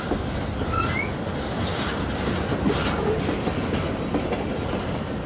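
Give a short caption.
Freight train's covered hopper cars rolling past close by: a steady rumble of steel wheels on rail with clickety-clack over the joints.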